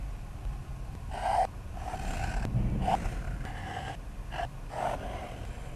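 Fine-tip pen drawn across dot-grid journal paper along the edge of a clear plastic stencil, in a series of short separate strokes.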